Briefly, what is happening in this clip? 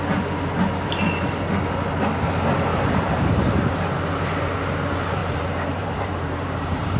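BR Britannia class 4-6-2 steam locomotive No. 70000, a two-cylinder Pacific, working hard as it pulls away with a heavy 12-coach train.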